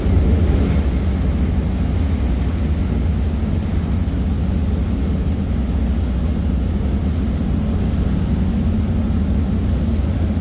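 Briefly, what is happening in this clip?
Passenger ferry under way.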